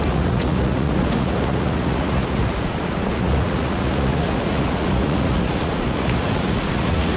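Steady rush of wind and breaking sea surf.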